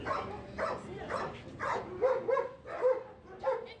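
German shepherd dogs in wire kennel cages barking repeatedly, about two to three barks a second.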